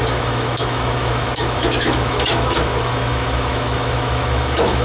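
Scattered metallic clicks and small knocks as the Ansul fire suppression control head's release mechanism is reset by hand after a dry-fire test, over a steady low hum.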